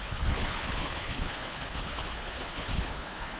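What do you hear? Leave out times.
Wind blowing across the microphone: a steady rushing noise with an uneven low buffeting.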